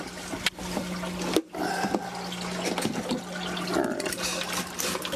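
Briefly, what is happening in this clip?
Water sloshing and trickling over a steady low hum, as in a hydroponic recirculating deep water culture system, while flexible drip tubing is handled over the buckets.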